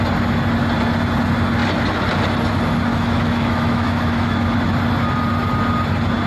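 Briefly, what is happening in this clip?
Heavy earthmoving machines, wheel tractor-scrapers and bulldozers, running steadily at a distance.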